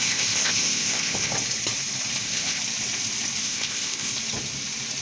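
Tomatoes, serrano chiles and a garlic clove sizzling steadily as they roast over low heat on a hot comal, with a few light knocks as they are turned by hand.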